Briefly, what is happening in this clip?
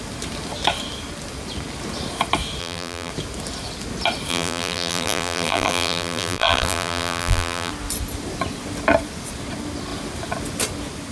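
Knife cutting carrots on a wooden cutting board.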